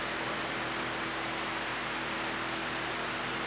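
Steady hiss with a faint low hum underneath: background noise of the hall and recording, with no other event.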